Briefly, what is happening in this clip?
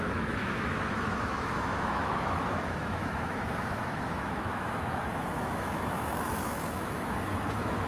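Road traffic of a city street: a steady rush of cars passing, swelling a little as vehicles go by.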